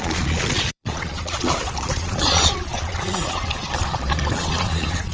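Shallow lake water sloshing and lapping around children wading through it, over a steady low rumble of wind on the microphone. The sound cuts out briefly about a second in.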